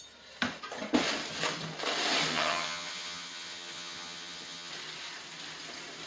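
A few sharp knocks, then granular bonsai soil pouring from a metal scoop into a training pot. The pour is a steady rushing hiss that starts about two seconds in and slowly fades.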